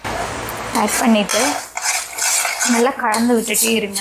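A perforated steel ladle stirring and scraping thick milk-and-jaggery palkova around a stainless steel kadai, metal grating on metal. Wavering squeals sound about a second in and again near the end.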